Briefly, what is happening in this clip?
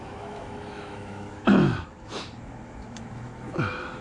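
Boat motor running steadily with a level drone.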